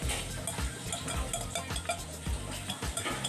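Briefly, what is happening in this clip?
Spoon scraping and clicking against a clear bowl as soaked, drained glutinous rice is scooped and tipped into a banana-leaf-lined steamer pot.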